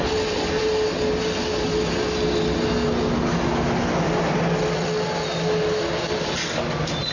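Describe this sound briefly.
Piedmont passenger coaches rolling slowly past along the platform, their wheels squealing on the rails in several steady tones.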